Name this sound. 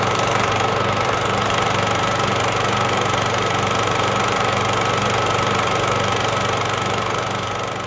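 machine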